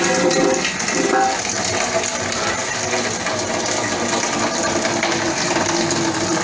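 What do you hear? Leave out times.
Tap water running through a faucet diverter valve and hose into a twin-cartridge household water filter: a steady hiss of flowing water with a steady hum underneath.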